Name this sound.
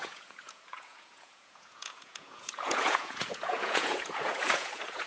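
water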